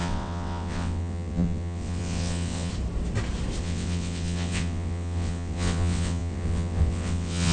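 Scattered small clicks, light knocks and rubbing from things being handled, over a steady low hum.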